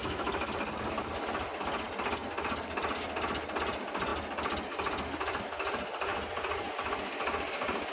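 Tractor diesel engine running steadily with a fast, even knock while it works the front-loader hydraulics to raise a bucket of coconut husks.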